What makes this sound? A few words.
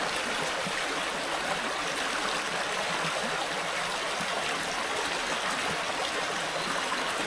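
stream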